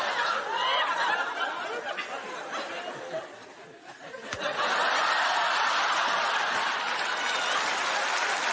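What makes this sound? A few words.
audience laughter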